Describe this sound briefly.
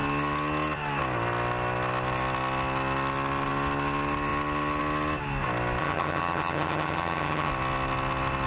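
KYMCO CK1 125's single-cylinder four-stroke engine accelerating hard through the gears. The pitch climbs in each gear and drops at four upshifts.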